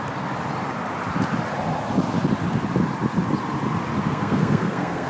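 City street traffic noise from cars on the road alongside, a steady wash with uneven low rumbling through the middle.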